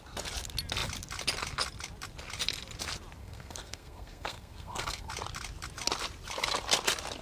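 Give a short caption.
Irregular sharp clicks and crackling, bunched in several flurries, with indistinct voices of people close by.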